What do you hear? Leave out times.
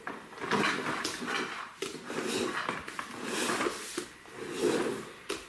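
Plastic wheels of a VTech Sit-to-Stand Ultimate Alphabet Train rolling and rattling over a hardwood floor in uneven surges as it is pushed along, with scattered knocks and clatters.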